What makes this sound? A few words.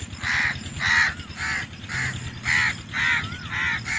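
crow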